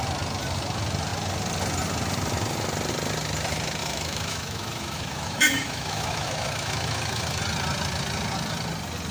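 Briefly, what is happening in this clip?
Busy street-market ambience: many voices talking at once over a steady low engine hum from nearby traffic.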